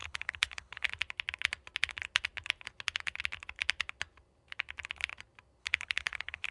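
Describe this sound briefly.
Continuous typing on a KBDfans Tiger 80 mechanical keyboard, with an aluminium case, polycarbonate plate and leaf-spring mount.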